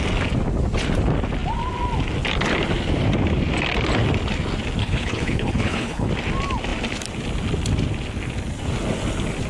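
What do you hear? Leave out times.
Mountain bike rolling fast over a dirt trail and across wooden ramp and boardwalk boards, with a steady rumble of wind buffeting the camera microphone and tyre noise, and several sharp knocks and clatters as the bike hits the boards and bumps. A few brief voiced calls from the rider rise and fall over the noise.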